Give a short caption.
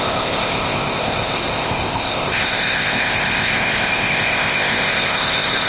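Lockheed Martin F-35B jet engines running at taxi power: a steady high whine over a rushing hiss.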